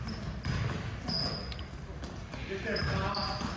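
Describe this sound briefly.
A basketball bouncing repeatedly on a gym floor as it is dribbled, with short high sneaker squeaks, all echoing in a large gym.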